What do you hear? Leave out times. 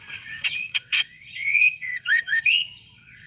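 White-rumped shama giving its rattling 'ketrek' calls.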